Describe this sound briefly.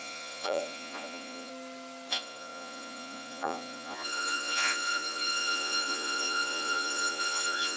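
A steady low hum with three sharp clicks.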